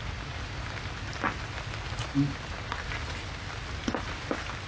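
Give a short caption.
Water dripping from wet forest trees after rain: a handful of sharp, isolated ticks over a faint steady hiss.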